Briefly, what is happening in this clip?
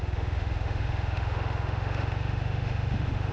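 Small motorcycle engine running steadily at low road speed, a low even drone.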